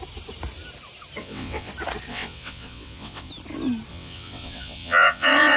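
Chickens clucking with scattered short calls, then a rooster crowing loudly about five seconds in: a short opening note and then one long, steady crow that is still going at the end.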